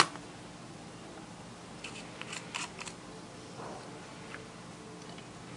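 Small plastic clicks of makeup tube caps: a loud snap just after the start as a pen is capped, then a run of small clicks one and a half to two and a half seconds in as a liquid lipstick tube is opened, and a soft knock a little later.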